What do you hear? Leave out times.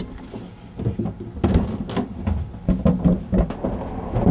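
Irregular knocks, thumps and rubbing inside a car cabin as a man scuffles with a rubber balloon among the seats.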